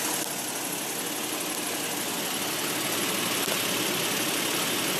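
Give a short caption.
2008 Toyota Tacoma pickup's engine idling steadily, with four short sharp clicks during it.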